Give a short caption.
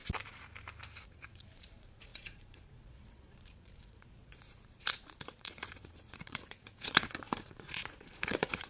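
Candy wrappers being torn open and crinkled by hand, in irregular bursts of crackling and sharp snaps with quieter gaps between.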